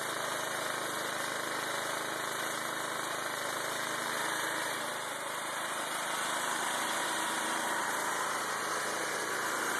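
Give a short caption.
Small single-cylinder lawnmower engine, converted to run on propane fed straight into the carburetor, running steadily at idle.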